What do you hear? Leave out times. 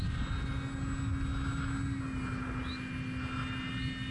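Electric motor and propeller of a large foam RC Cessna 182 flying overhead, a steady drone over a low rumble.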